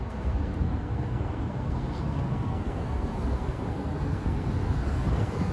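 City road traffic: a steady low rumble of cars driving past.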